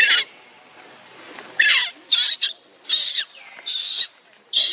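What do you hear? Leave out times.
Baby macaque crying in a series of short, high-pitched screams.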